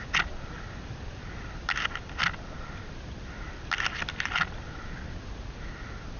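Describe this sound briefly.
Sharp clicks and knocks heard underwater through a camera housing.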